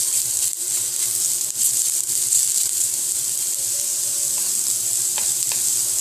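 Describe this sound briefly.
Sliced carrot, onion and garlic sizzling in a little cooking oil in a pan, with a steady high hiss. The vegetables are stirred, with scattered clicks of the utensil against the pan.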